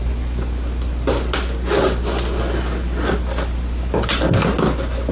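Cardboard shipping box being slit open along its taped seam and handled: scattered short scrapes and taps, with a louder cluster of scrapes and knocks near the end.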